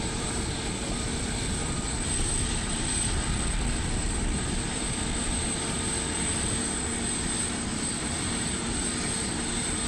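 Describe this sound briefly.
Boeing 747-8F freighter's four GEnx-2B turbofan engines running at taxi idle: a loud, steady rumble with a high whine over it.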